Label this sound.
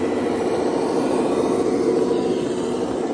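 engine drone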